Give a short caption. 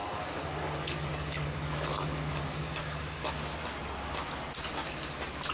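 Close mouth sounds of eating with the fingers.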